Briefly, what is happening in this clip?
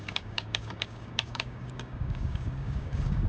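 Chrome pop-up boat cleat being buffed with a microfiber towel: a quick run of light clicks as the metal cleat is worked.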